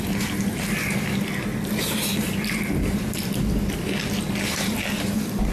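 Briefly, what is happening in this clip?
Wet, sticky squelching of fingers kneading rice with taro-leaf curry on a steel plate, with many irregular small clicks of fingers against the plate, over a steady low hum.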